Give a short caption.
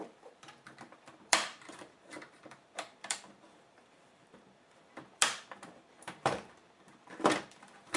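Plastic snap clips of a Dell Studio 1558 laptop's palmrest clicking loose as it is pried off by hand, with irregular sharp clicks and knocks of plastic parts being handled; a handful of the snaps are much louder than the rest.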